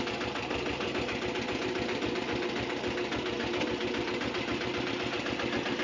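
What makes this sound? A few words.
motorcycle engine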